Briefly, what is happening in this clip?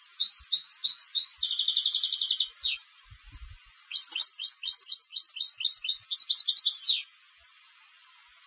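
A contest-trained European goldfinch singing in six phrases with short pauses between. Each phrase is a fast run of repeated high, twittering notes, and the later ones end in a dense buzzy trill.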